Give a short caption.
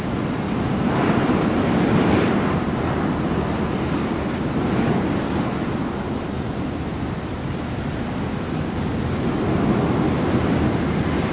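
Steady rushing noise, deep and without any tune, like wind or surf.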